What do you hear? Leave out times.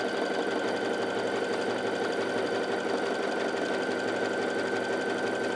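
Brother Innov-is A65 computerised sewing machine stitching jersey fabric with a lightning stretch stitch.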